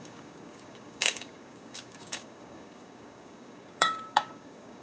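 Metal basting brush clinking twice against the rim of a glass measuring cup of melted butter and herbs near the end, the first strike ringing briefly. Earlier, a short rustle and a couple of faint ones as the brush works over the chicken.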